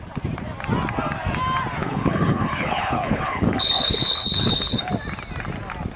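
Several voices shouting and cheering over one another during a football play, then a referee's whistle blows steadily for about a second, about four seconds in.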